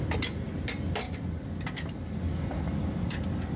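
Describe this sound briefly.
Wrenches working a bolt on an ATV snow plow's spring mount.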